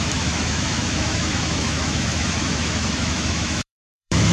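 Steady, fairly loud outdoor noise: an even hiss with a low rumble, with no distinct events in it. It drops out to silence for about half a second near the end, then returns slightly louder.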